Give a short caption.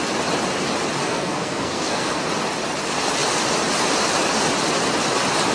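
Rough, stormy sea surf: heavy waves breaking and churning against a rocky shore. A continuous rush of water that rises and falls gently in loudness.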